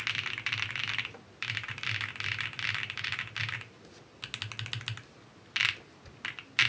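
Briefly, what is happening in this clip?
Clacky typing on an ACR Pro 75 mechanical keyboard with Drop Holy Panda X tactile switches, PBT keycaps and a PE foam sheet with polyfill in the case. After a short pause it runs in fast bursts of keystrokes broken by brief gaps.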